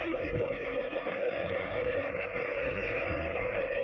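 Xiegu G90 HF transceiver's speaker playing a distant station's single-sideband voice reply on 40 meters: a thin, narrow-sounding voice half buried in steady band hiss.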